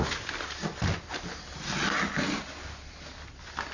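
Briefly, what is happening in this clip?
Rustling and crinkling as a pink fibreglass insulation batt and its plastic wrapper are handled and pulled over a drop cloth.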